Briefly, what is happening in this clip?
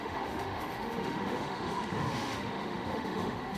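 Electric low-floor tram passing close on street track: wheel-on-rail running noise that swells as it goes by and fades as it moves away.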